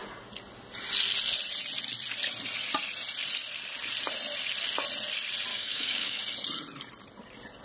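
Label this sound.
water tap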